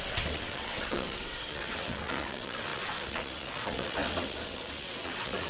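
Antweight combat robots colliding in a plastic-walled arena: several sharp knocks about a second apart over a steady low hum.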